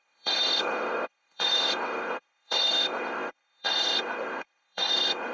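Cockpit warning tone in a Beechcraft Bonanza, heard through the intercom, beeping about once a second. Each beep brings in a short burst of cabin and engine noise that cuts off to silence before the next.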